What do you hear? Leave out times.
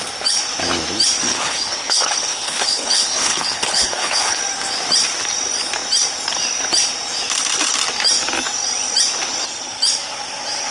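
Green Hermit singing.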